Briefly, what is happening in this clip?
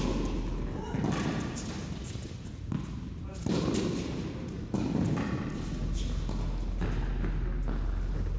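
Tennis rallies on an indoor hard court: repeated sharp hits of the ball off racquet strings and its bounces on the court, each ringing briefly in the echo of the enclosed hall.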